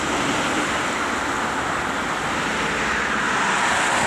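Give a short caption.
A Mercedes Sprinter ambulance drives off with engine and tyre noise.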